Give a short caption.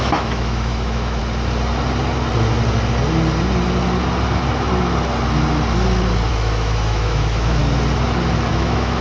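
Tracked hydraulic excavator running steadily under work, its diesel engine and hydraulics shifting pitch up and down as the boom and bucket move.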